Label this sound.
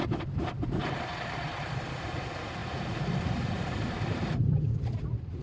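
blender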